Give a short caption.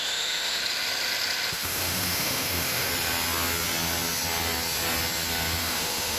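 Angle grinder switched on.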